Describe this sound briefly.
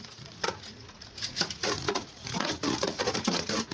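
Beyblade spinning tops launched from a ripcord launcher into a plastic stadium, rattling and clattering: a dense run of quick clicks and ticks.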